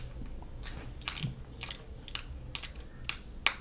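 A series of light, sharp clicks, about ten at uneven spacing over four seconds, like small taps or fiddling.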